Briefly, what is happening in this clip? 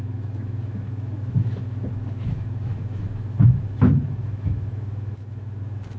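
Low steady hum picked up by a studio microphone, with a few sharp knocks and thumps.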